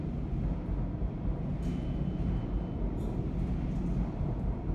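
Loud, steady rumble of a subway train in the station, with a brief thin high squeal about two seconds in.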